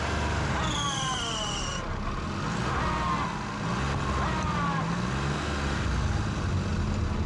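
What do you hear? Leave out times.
Daihatsu Hijet mini truck's engine revving up and down repeatedly as the truck, stuck in mud, tries to drive out under its own power.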